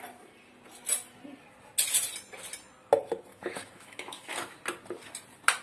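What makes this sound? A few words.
mixer grinder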